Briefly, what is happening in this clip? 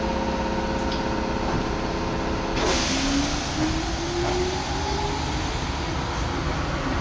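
Electric commuter train pulling out of a station, heard from inside the car.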